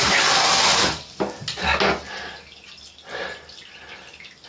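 Hand-held shower spraying water into a bathtub, cutting off about a second in, then water dripping and trickling with a few sharp knocks, the loudest about two seconds in.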